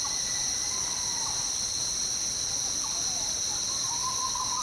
中路坑生態園區, Puli Township - Bird calls
in the morning, Bird calls, Dogs barking, Insect sounds
Zoom H2n MS+XY
Nantou County, Taiwan, June 2015